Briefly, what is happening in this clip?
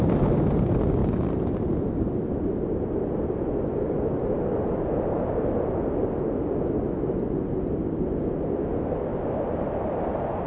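Rocket launch.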